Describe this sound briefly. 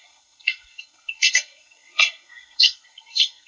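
Stampin' Up! Paper Snips cutting a narrow paper label strip.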